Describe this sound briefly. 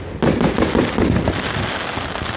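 Fireworks going off: volleys of rapid, sharp bangs and crackles from shells bursting overhead, with short lulls of hiss between the volleys.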